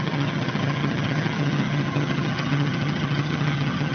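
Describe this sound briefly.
Parsun 25 two-stroke twin outboard motor idling steadily at low revs, its lower unit submerged in a test tank. It is being run in on a 1:25 oil-fuel mix.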